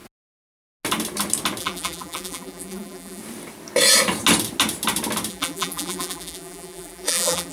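A kitchen utensil clicking and scraping against dishes, starting about a second in, with a run of small taps and louder clatters about four seconds in and twice near the end.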